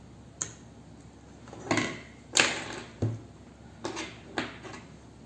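Small parts and tools being handled on a wooden workbench: a string of separate clicks and knocks, the loudest about two seconds in, with a low thud just after.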